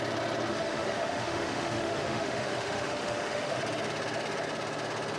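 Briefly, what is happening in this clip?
Large scroll saw running steadily, its reciprocating blade cutting through a wooden panel.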